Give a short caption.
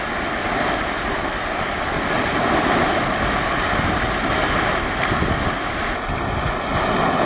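Churning, steaming hot spring surging and boiling.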